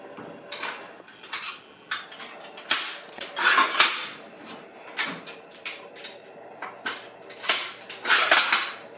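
Metal clicks and clanks of block-style adjustable dumbbells being handled as their weight selector pins are pulled and reset: a string of sharp knocks, busiest about three seconds in and again near the end.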